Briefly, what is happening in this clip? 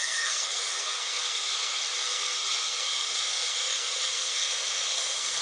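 Sawmill band saw cutting lengthwise through a teak log, a loud, steady saw noise that runs on without a break.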